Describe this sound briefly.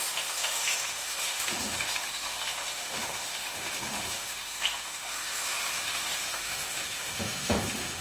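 Masala-marinated chicken pieces frying in hot oil in a pan.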